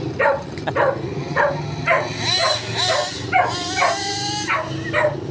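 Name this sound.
dog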